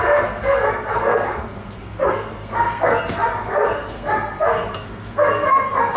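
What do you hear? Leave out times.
A puppy licking and nosing a stainless steel food bowl as it finishes its kibble.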